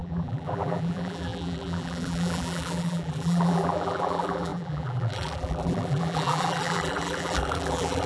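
Banger car engines revving up and down repeatedly as the cars ram and shove each other on dirt, with a louder surge about three and a half seconds in as they collide.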